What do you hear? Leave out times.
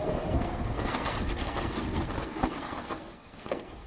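Mountain bike ridden fast down a wet, muddy trail: tyre noise over mud and stones, rattling from the bike, and wind buffeting the camera microphone.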